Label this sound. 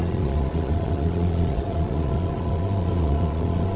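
track machine engine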